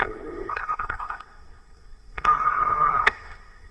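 Telephone sounds: a click and a brief dial tone, then about seven touch-tone digits keyed in quick succession, followed by a click and a steady tone held for just under a second that ends in another click.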